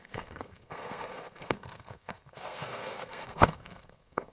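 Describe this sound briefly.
Cardboard gimbal box and its packing being opened by hand.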